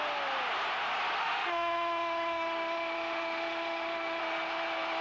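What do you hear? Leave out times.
A football commentator's long, drawn-out goal cry, held on one steady high note in three long stretches with short breaks for breath.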